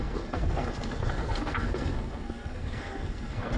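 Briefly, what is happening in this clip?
Downhill mountain bike riding a rough dirt trail: a steady rush of tyre and wind noise with frequent knocks and rattles from the bike over bumps and roots.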